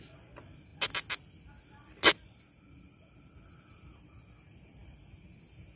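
Steady high-pitched chorus of crickets, with three quick sharp clicks about a second in and a single louder one about two seconds in.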